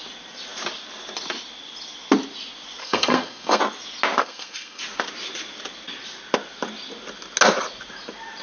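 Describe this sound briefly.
Hand tools clicking, knocking and scraping on the rusty metal parts of a Hitachi CJ60V jigsaw as it is taken apart: a hex key in the blade clamp, a screwdriver on a base-plate screw, and a pointed tool prying off a small E-clip.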